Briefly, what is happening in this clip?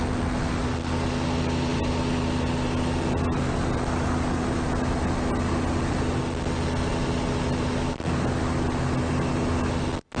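Powered parachute's engine and propeller droning steadily at cruise power, heard from the pilot's seat.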